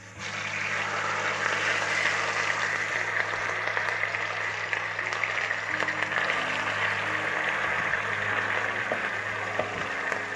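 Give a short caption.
Chicken pieces frying in hot oil.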